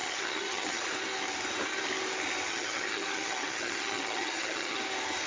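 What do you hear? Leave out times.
Electric hand mixer running steadily at high speed, its beaters churning butter and sugar while creaming them for a cake batter.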